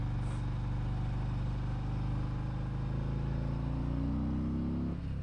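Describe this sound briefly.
Harley-Davidson Road Glide's V-twin engine running under way on the road, heard from the rider's seat. Its pitch climbs and drops several times.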